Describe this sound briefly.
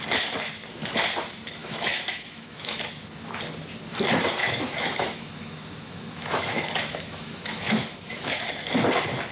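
Nunchaku being swung through a kata.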